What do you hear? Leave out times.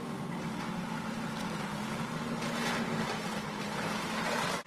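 Tracked excavator's diesel engine running steadily under load as its bucket tears into a wood-frame house. Sharp cracks and crashes of breaking, falling timber come now and then.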